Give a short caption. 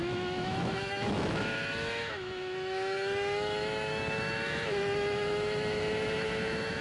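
2015 BMW S1000RR inline-four engine at racing speed heard from on the bike, with wind rushing over the microphone. The engine note falls slowly as the bike slows for a long corner.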